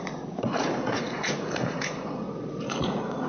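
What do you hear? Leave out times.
Crunchy bites and chewing of a puffed grain cake.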